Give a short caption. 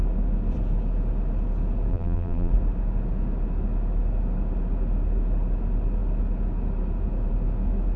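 Steady hum and low rumble of a car's running engine, heard from inside the cabin.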